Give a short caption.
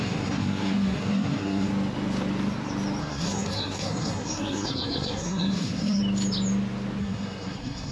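A motor drones steadily with a low hum.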